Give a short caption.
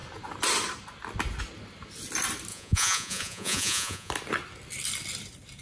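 Glitter and sequins being shaken out of small plastic toy containers onto slime in a glass dish: irregular rattling, pattering pours, with sharp clicks and knocks of the plastic containers being opened and handled.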